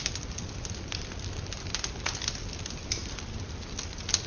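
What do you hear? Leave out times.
Fire burning, with dense irregular crackles and pops over a steady low rumble.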